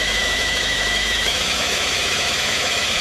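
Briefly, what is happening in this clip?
Handheld power drill with a plain metal bit drilling out the pins of a seat bracket: a steady motor whine under load.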